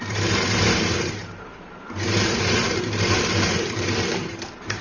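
Industrial sewing machine stitching a strip onto fabric in two runs, the first about a second and a half long and the second about two and a half seconds after a brief stop. A single sharp click comes near the end.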